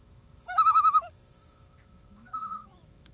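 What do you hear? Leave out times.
Common loon tremolo calls.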